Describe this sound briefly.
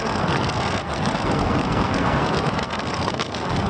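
Steady rushing wind and road noise on a camera riding on a moving bicycle.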